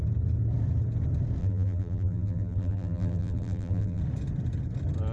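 Steady low rumble of a vehicle driving on a dirt road, heard from inside the cab: engine and tyres running on the unpaved surface. A voice starts speaking near the end.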